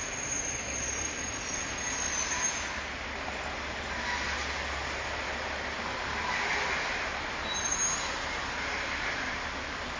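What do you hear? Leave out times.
City street traffic: cars and a pickup truck driving past, swelling as each one passes, with a few thin high squeals now and then.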